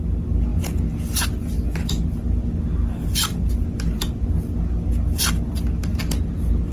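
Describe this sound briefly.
Weiss Schwarz trading cards being handled and flipped through one by one: irregular light clicks and snaps of card stock, over a low steady hum.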